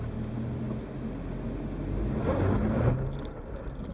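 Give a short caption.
Jeep Wrangler JK engine pulling under throttle up a steep rock climb.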